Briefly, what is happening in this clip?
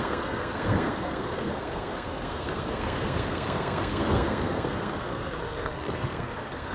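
Small sea waves washing and breaking against jetty rocks, a steady rushing noise, with wind on the microphone.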